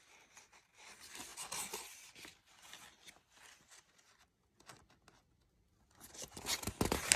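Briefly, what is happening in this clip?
Paper pages of a bound planner being handled and turned, rustling in several bursts.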